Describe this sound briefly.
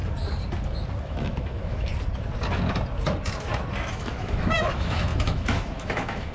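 Wind rumbling on the microphone, with scattered knocks and creaks from a floating dock moving in the chop.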